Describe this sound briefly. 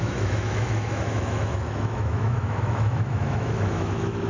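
A vehicle engine running steadily, making a loud, low, even drone.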